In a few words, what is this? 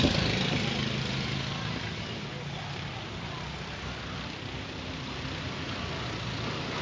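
race car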